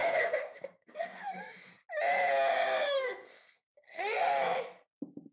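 A young boy crying: a run of loud, long wailing cries, each about a second, with short breaths between, dying away into brief sobs near the end.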